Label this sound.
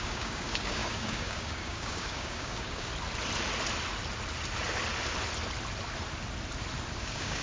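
sea waves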